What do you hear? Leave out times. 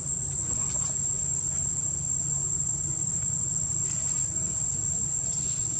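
Insects droning steadily in one continuous high-pitched tone, over a low steady hum.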